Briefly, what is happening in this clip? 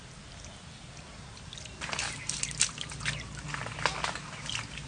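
Fish thrashing in shallow muddy water.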